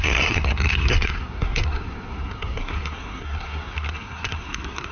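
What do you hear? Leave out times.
Riding noise picked up by a bicycle-mounted camera.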